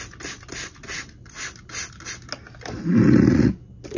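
A plastic trigger spray bottle spritzing water about eight times in quick, even succession, then a louder rushing sound for under a second and one sharp knock near the end.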